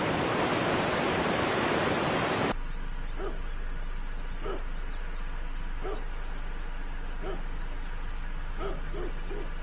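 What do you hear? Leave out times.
Steady rush of river water.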